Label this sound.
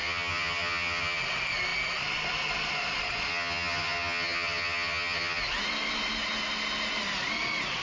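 cordless drill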